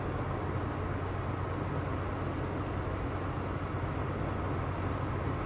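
Steady noise of a car driving at low speed: an even rush of road and tyre noise over a constant low engine hum.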